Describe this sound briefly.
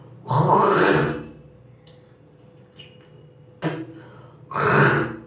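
A woman hawking and gagging from the throat in imitation of vomiting.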